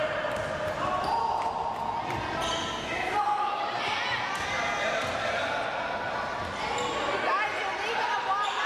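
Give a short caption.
Basketball game sounds in a gym: a ball dribbling and bouncing on the hardwood floor, several sneaker squeaks, and players' and spectators' voices in the background.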